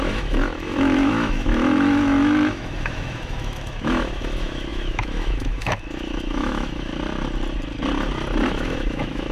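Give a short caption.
Dirt bike engine revving up and down under load on a rough trail, with clatter and knocks from the bike over rocks and roots.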